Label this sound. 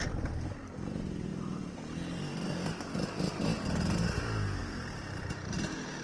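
dirt bike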